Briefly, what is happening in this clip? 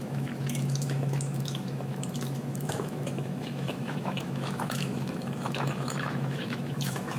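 Metal forks and spoons clicking and scraping on ceramic plates, with soft chewing, over a steady low hum.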